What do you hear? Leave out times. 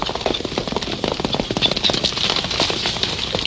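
Hoofbeats of several horses galloping.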